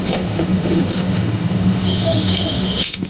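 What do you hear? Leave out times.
Small clicks and taps of screws being unscrewed and handled in the plastic housing of a Bluetooth tower speaker: a few scattered clicks.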